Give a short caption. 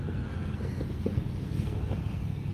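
Land Rover Range Rover L322's engine running steadily at a slow crawl, uphill over rocks in its rock-crawl mode. Stones crack and pop under the tyres a few times.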